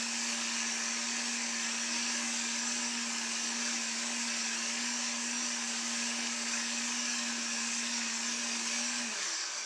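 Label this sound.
blender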